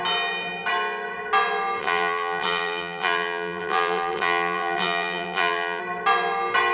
Le Bourg, La Hoguette, France - La Hoguette - Église Saint-Barthélemy
La Hoguette (Calvados)
Église Saint-Barthélemy
Le Glas
Prise de son : JF CAVRO
France métropolitaine, France, 11 September 2020